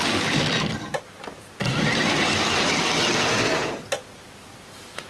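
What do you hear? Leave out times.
OO gauge K's Kits LMS Princess Royal model locomotive with an RG4 motor and gearbox, running along the layout track. It makes a whirring motor-and-wheel noise that comes in four stretches, the first two the loudest, with scattered sharp clicks throughout.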